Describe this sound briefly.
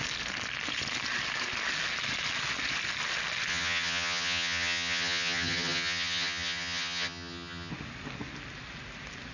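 Garlic, onion and ginger sizzling in hot oil in a wok, stirred and scraped with a metal spatula.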